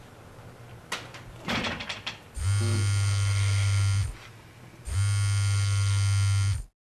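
A mobile phone vibrating on a tabletop: two steady buzzes, each about one and a half seconds long, the first starting about two and a half seconds in, after a few faint knocks.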